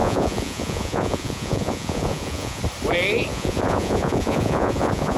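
Wind buffeting the microphone in irregular gusts over the wash of beach surf, with a short, high, wavering call a little over two and a half seconds in.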